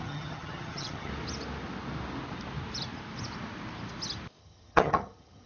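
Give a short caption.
Kitchen work sounds: light clinks of dishes and two sharp knocks.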